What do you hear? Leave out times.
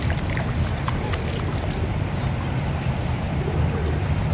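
A duck quacking.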